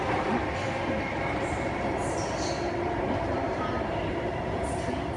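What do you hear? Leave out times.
Interior of a Singapore Circle Line C830C (Alstom Metropolis) metro car running through the tunnel: a steady rumble of the car on the track with a whine of several steady tones from the train's drive.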